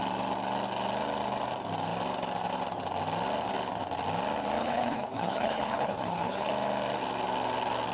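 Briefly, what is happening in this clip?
A drag racing car's engine running loudly at the line.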